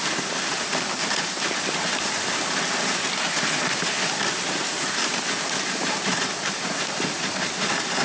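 Dog sled runners sliding and scraping over packed snow as the dogs pull the sled along: a steady rushing noise with many small irregular clicks and crunches.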